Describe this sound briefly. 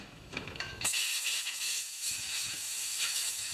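Small metal tools and a chainsaw guide bar clicking and scraping on a steel bench.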